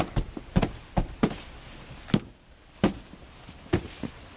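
Gloved hands slapping and patting snow to pack it down, a run of about ten sharp, irregular pats.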